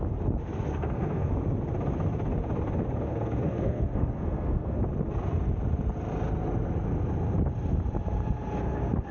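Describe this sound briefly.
Onboard sound of a racing kart's engine running under load, heavily mixed with wind buffeting on the camera microphone, steady throughout.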